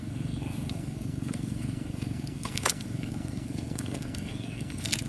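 A steady low rumbling hum with a fine rapid pulse, from an unseen motor or engine, with a few light clicks and splashes as plastic toys are handled in a basin of muddy water.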